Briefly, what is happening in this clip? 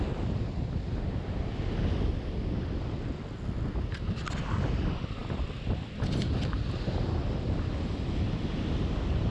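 Surf breaking and washing over rocks, with wind buffeting the microphone in a heavy low rumble.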